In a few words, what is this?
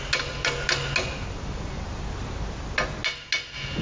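metal tapping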